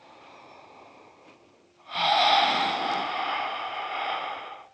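One long, slow breath by a woman holding a yoga pose. It starts about one and a half seconds in and fades away over about three seconds.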